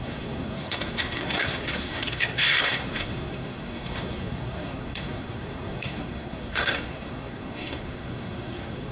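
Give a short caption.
Origami paper crinkling and rustling in faint, irregular bursts as fingers fold and crease a small model.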